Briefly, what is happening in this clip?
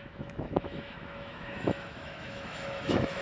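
Bombardier Challenger 600-series business jet on landing approach passing low overhead.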